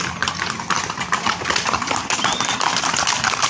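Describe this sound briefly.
Hoofbeats of several ridden horses on a packed dirt road.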